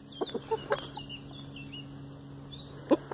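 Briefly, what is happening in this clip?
A flock of hens clucking, with short, louder squawks scattered irregularly throughout.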